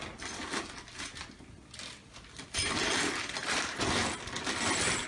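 Clear plastic bags of metal hardware crinkling as they are handled, with the metal fittings inside clinking against each other. Busy at the start, a brief lull about two seconds in, then more handling.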